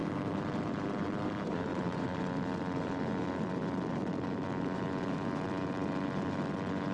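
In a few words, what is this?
motorcycle engine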